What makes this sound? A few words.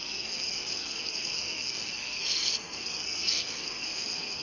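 insects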